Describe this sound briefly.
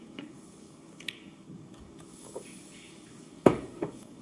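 Snooker balls clicking: sharp single clicks of cue tip on cue ball and ball striking ball, a few scattered through.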